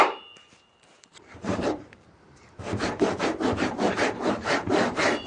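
Fast back-and-forth rubbing on a rough, textured sprayed protective coating. A loud burst of strokes at the start stops after about a second. From about two and a half seconds in, steadier strokes follow at roughly four or five a second.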